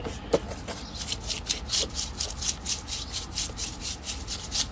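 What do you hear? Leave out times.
Bristles of a small paintbrush scrubbing wet fossil-bearing rock in a tub of muddy water: a fast, steady scratching of bristles against stone.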